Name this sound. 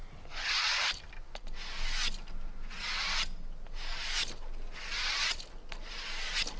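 knife stropping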